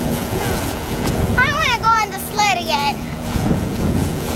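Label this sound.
children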